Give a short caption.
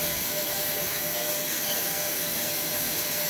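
Horizontal band sawmill running, its blade cutting lengthwise through a log with a steady rushing hiss and a faint hum underneath.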